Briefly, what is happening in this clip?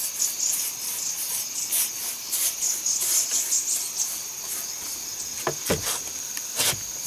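Brush strokes rubbing on rough wooden wall boards while red paint goes on, over steady chirping of insects.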